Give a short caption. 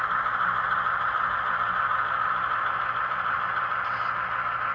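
HO scale model diesel locomotive running along the track.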